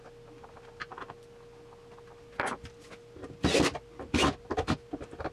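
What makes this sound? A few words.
power drill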